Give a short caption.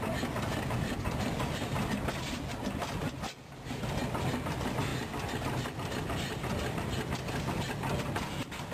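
Old stationary gas engines running steadily, a continuous mechanical chugging with a low hum.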